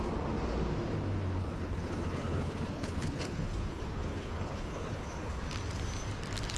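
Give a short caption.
City traffic on wet streets: a steady rumble of passing cars and tyre hiss.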